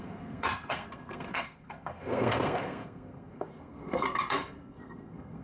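Ceramic plates and dishes clinking and knocking together as they are set down and picked up on a tabletop, with a short scraping sound about two and a half seconds in.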